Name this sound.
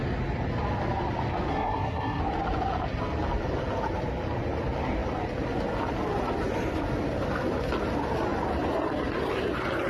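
skateboard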